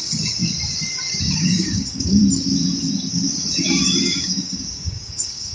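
Steady high insect drone with faint bird chirps, under uneven low rumbling close to the microphone.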